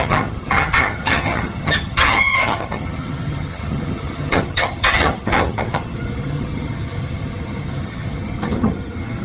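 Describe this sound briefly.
Caterpillar 320D excavator's diesel engine running as its steel tracks clank over the trailer ramps and deck.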